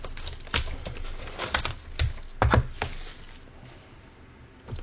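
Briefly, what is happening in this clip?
Plastic wrap and a foil trading-card pack crinkling and tearing as a card box is cut open and a pack is ripped open, with scattered sharp knocks of the box and tool on the table.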